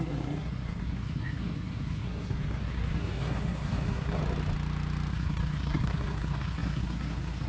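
Small engine running steadily at constant speed, most likely the pump that feeds water through a hose onto the slide.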